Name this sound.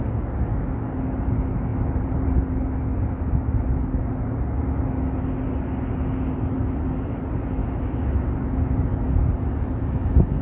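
ambient rumble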